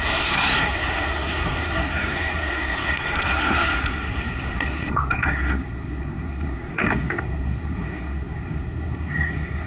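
Ghee-coated paratha sizzling on a hot tawa griddle; the sizzle stops about five seconds in. After that, a few light clicks and one sharp knock about seven seconds in.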